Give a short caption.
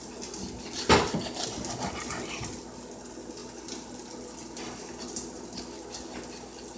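Chef's knife slicing an orange into rounds: scattered light clicks and taps of the blade.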